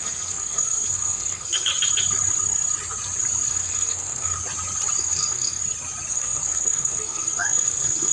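An insect trilling steadily on one high, thin note, in phrases of about a second with short breaks between them.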